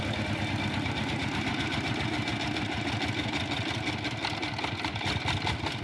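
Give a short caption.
Single-cylinder diesel engine of a two-wheel walking tractor running with a rapid, even chug, working to free the tractor and its loaded trailer from the mud.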